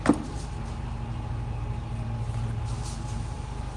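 A single sharp clack about a third of a second in as a caulking gun is set down, then soft rustling of a paper towel wiping glue from gloves, over a steady low hum.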